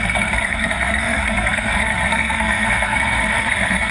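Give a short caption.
Onboard sound of a 410 sprint car's V8 engine running in a pack of sprint cars.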